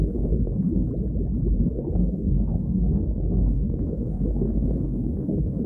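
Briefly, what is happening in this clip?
Underwater ambience: a steady, low, muffled rush of water.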